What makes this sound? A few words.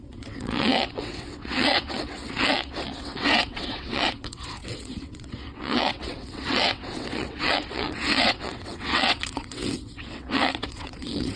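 cornstarch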